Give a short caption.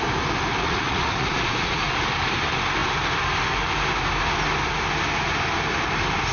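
Heavy diesel dump truck engines running steadily, with a tipper unloading dirt.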